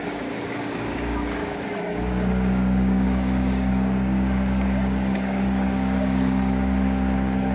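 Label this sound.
motorboat engine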